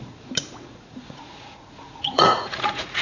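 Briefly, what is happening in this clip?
Sweet potato slices and a ceramic baking dish clinking and rustling in several short bouts of handling.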